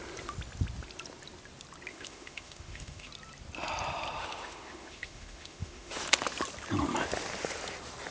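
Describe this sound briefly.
Shallow dam water sloshing and dripping as a released fish swims off and a hand moves in the water.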